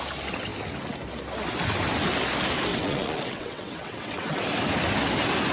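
Ocean surf washing up the beach, swelling and falling back twice, with water splashing at the start and wind buffeting the microphone.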